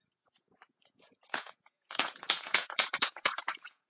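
Handling noise from a pink plastic egg-shaped toy: a burst of dense crackling and clicking that starts about one and a half seconds in and is thickest over the last two seconds.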